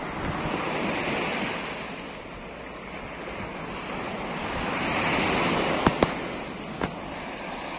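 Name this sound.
ocean waves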